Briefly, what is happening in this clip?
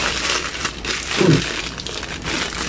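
Thin clear plastic packaging bag crinkling and rustling with quick crackles as plastic rack parts are worked out of it by hand.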